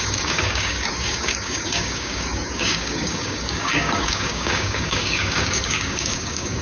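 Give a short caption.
Hot oil in a kadai sizzling and crackling with many small irregular pops as suzhiyam deep-fry.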